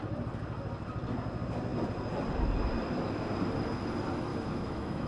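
Tram running along the track: a steady rumble of wheels on rails, with a thin, high-pitched squeal above it.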